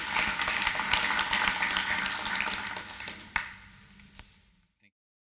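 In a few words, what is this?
applause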